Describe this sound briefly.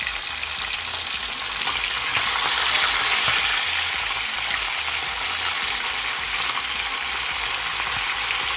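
Whole fish frying in hot oil in a cast iron skillet: a steady, dense sizzle.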